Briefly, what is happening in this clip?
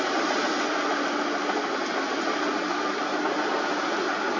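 Heavy diesel earthmoving machinery running.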